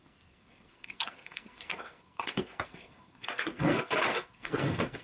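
Clicks and knocks of small bottles and spice jars being handled and set down on a countertop, then from about halfway a utensil scraping and clattering in a plastic bowl, beating eggs with cream and spices.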